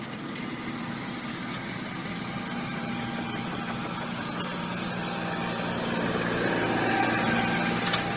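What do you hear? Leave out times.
Massey Ferguson 1531 compact tractor's diesel engine running steadily while it tows a box grader over loose soil.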